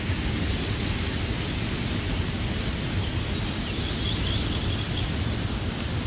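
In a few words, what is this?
rain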